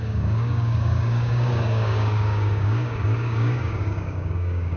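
Bombardier snowmobile engine revving in repeated surges as the sled works through deep snow, then dropping to a steadier lower run about four seconds in.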